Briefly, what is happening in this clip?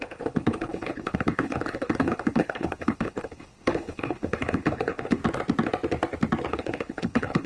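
Fast typing on a NuPhy Air75 low-profile mechanical keyboard with Gateron Brown switches: a dense run of keystroke clacks with a few brief pauses.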